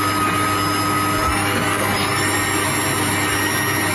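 Electric stand mixer's motor running steadily as its whisk beats a soap mixture in the glass bowl. About two seconds in, the speed is turned up and the motor whine rises in pitch.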